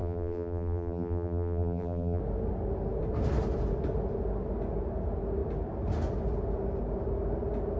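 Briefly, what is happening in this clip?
Scania K280UD double-decker bus cruising at highway speed, heard inside the lower deck: its five-cylinder diesel drones steadily under the road rumble.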